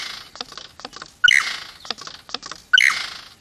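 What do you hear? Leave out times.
Male superb lyrebird singing during its tail-fanned display.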